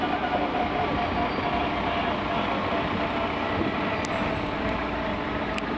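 Steady turbine whine and rumble from a parked AS532 Cougar helicopter whose rotor is not turning.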